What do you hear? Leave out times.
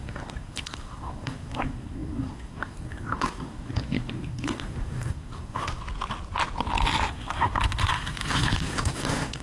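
Freeze-dried strawberries being bitten and chewed close to the microphone.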